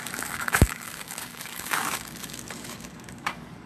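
Plastic shrink wrap being torn and peeled off a DVD case, crinkling, with a sharp snap about a second in and another burst of crinkling about two seconds in.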